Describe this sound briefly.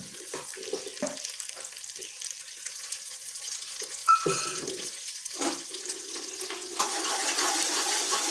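Sliced onions with ginger-garlic paste sizzling in hot ghee in an aluminium pot, a steel ladle stirring and scraping against the pot's sides.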